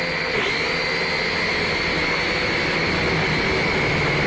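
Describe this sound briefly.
Small drone's electric motors and propellers whining steadily, close up from the drone's own onboard camera.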